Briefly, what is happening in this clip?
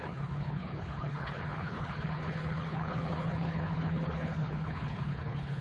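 Steady engine and road rumble heard from inside a moving vehicle on a dirt road.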